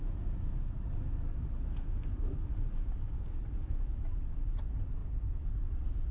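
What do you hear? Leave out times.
Renault Master camper van driving on a rough, potholed road: a steady low rumble of engine and tyres with a few faint ticks and rattles.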